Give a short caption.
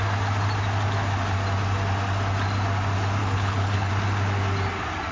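Komatsu crawler bulldozer's diesel engine running under load while pushing rock and dirt, a steady low drone whose pitch steps up and down several times as the load changes.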